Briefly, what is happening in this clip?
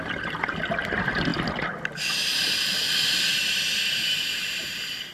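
Scuba diver breathing through a regulator underwater: a rush of exhaled bubbles.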